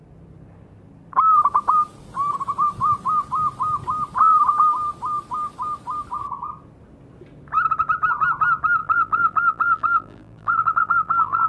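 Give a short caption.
Zebra dove (perkutut), a small-voiced local bird, cooing in repeated bouts of quick staccato notes.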